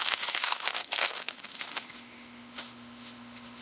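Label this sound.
foil wrapper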